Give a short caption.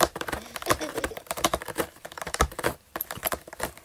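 A cat's claws scratching and picking at a corrugated cardboard scratcher.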